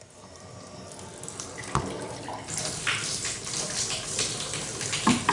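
Water running out of a newly fitted single pillar bath tap into the bath as the isolation valve under the bath is turned back on. The rushing builds up over the first couple of seconds, with a single knock about two seconds in.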